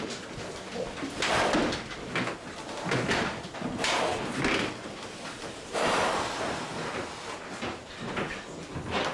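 Sows and their metal stalls in a pig shed: a series of loud, harsh bursts about a second apart over a steady background din.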